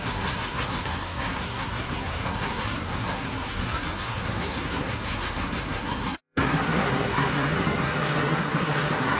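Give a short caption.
International Harvester 350 Utility tractor engine running just after a cold start, smoke pouring from its exhaust stack.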